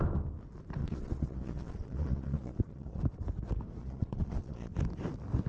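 Irregular knocks and rattles over a steady low rumble on board a Las Vegas Monorail train in motion, with a sharp knock at the start.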